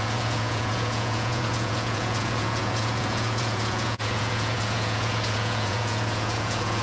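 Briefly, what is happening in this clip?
International 1256 tractor's turbocharged six-cylinder diesel running steadily under load, driving a New Holland 790 forage chopper as it chops oats and peas and blows them into a wagon. The result is a steady, loud drone with a strong low hum.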